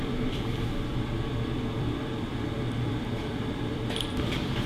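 A steady low mechanical hum, with a couple of light clicks about four seconds in.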